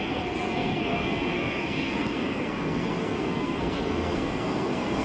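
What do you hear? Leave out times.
81-760/761 'Oka' metro train running into an underground station along the platform. There is a steady rumble of wheels on rails.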